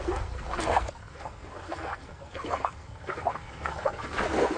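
Water lapping and splashing, with wind rumbling on the microphone for the first second. About a second in, the sound switches to a different recording of light, irregular splashing of sea water.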